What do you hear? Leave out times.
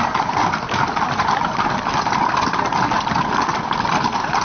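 Many horses walking in a procession, their hooves clip-clopping on cobbled stone paving in a dense, continuous clatter of overlapping hoof strikes.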